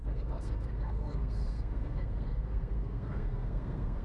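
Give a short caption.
Inside the cabin of a moving Mini Countryman with a 1598 cc diesel engine: a steady low engine and road rumble.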